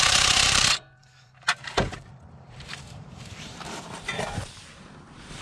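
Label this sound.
impact wrench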